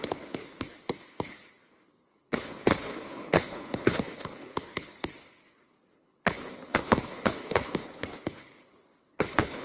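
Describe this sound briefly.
Aerial fireworks bursting.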